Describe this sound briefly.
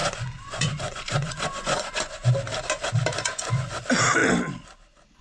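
Hand saw cutting wood with quick, regular rasping strokes.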